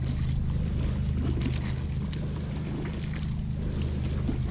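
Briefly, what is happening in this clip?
A boat motor hums steadily and low throughout, with a few sharp clicks scattered through.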